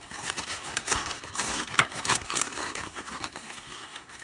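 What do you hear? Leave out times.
Cardboard backing being peeled and torn off a plastic blister pack, with irregular crinkling and crackling of the packaging in bursts and short pauses.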